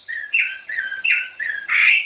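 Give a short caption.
Red-billed leiothrix (Chinese nightingale) singing.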